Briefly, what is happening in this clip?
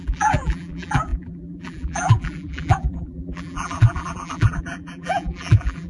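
FurReal Friends JJ My Jumping Pug toy playing recorded puppy sounds through its small speaker.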